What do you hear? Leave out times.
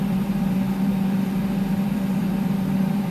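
Steady low hum with one strong unchanging low tone and fainter tones above it.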